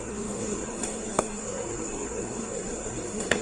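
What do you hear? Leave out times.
Metal rolling pin rolling thin dough on an aluminium plate, with four short light clicks as the pin knocks against the metal, over a steady background hiss with a high thin tone.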